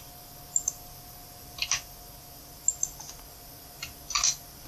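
A handful of short, sharp clicks from a computer keyboard and mouse, the louder ones near the start, about two seconds in and near the end, over a faint steady hum.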